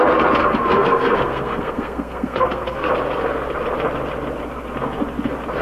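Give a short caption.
Rumbling, machine-like noise texture with a dense crackle, part of a live sound-art soundtrack.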